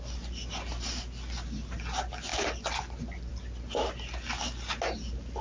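A dog gnawing on a beef cheek roll: faint, scattered crunches and clicks of teeth on the chew, with a few sharper ones in the second half.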